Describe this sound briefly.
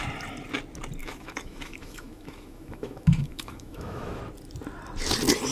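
Close-miked chewing and eating of rice cake and dumpling soup: wet mouth clicks and chewing throughout.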